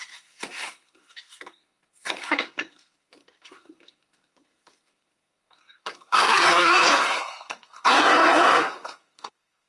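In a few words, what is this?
blender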